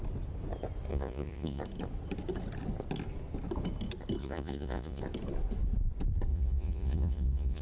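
Clicks, knocks and rattles of a small fish and a fishing line being handled and unhooked on a plastic kayak deck. A low rumble of wind on the microphone grows louder about two-thirds of the way in.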